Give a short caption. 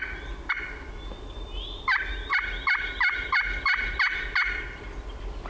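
Hen-turkey yelps played on a friction pot call with a striker, calling to a gobbler. A few single notes come first.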